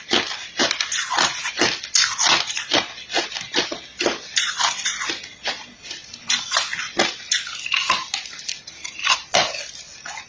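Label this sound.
ice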